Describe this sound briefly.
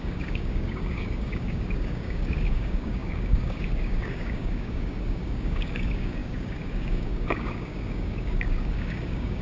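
Kayak paddle strokes dipping into calm sea water, soft splashes and water lapping at the hull.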